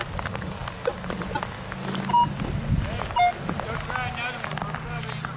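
Minelab X-Terra Pro metal detector giving two short beeps, a higher one then a lower one about a second apart. These are the false signals that the operator puts down to running with iron discrimination off. Crunching footsteps on the playground chips can be heard under the beeps.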